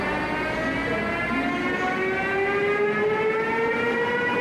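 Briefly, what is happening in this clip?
ČD class 193 Siemens Vectron electric locomotive pulling in.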